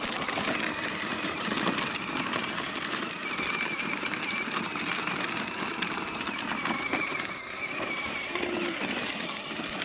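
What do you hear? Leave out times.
Small electric motor and plastic gearbox of a battery-powered children's ride-on motorcycle whirring steadily as it drives, with its hard plastic wheels rolling over gravel.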